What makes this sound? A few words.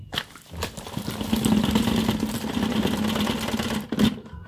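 vacuum cleaner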